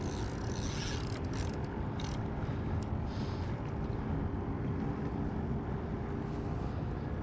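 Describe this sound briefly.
Spinning reel working under the load of a big jack crevalle: a steady whirr from the reel.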